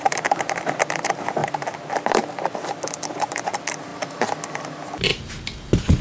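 Pliers tightening a steel nut onto a bolt through a plastic spring clamp: a quick run of small clicks and scrapes of metal on the nut and the plastic, with one sharper click about two seconds in. A few louder knocks near the end.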